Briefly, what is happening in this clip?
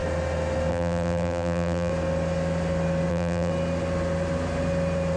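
Compact tractor's diesel engine running steadily under load, heard from the driver's seat, with a steady high whine over it and the slosh of the tyres churning through muddy water.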